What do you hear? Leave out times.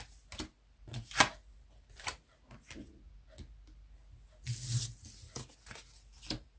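A deck of tarot cards being shuffled and handled, in short irregular bursts of rustling and clicking with brief pauses between.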